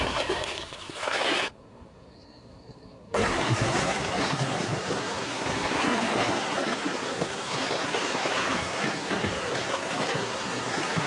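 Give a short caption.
Small sea waves washing and splashing over rocks at the water's edge, a steady rushing that swells and falls.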